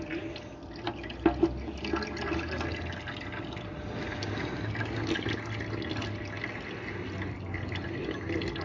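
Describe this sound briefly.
Used engine oil trickling and dripping from the open sump drain hole of a Renault Kangoo 1.5 into a drain pan.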